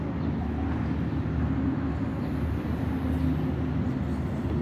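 Steady low hum of an idling motor vehicle engine, holding an even pitch throughout.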